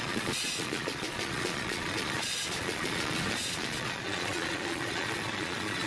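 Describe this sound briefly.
Pillar drill press running loud and steady with a rattling mechanical noise as it drills holes in a stainless steel ring.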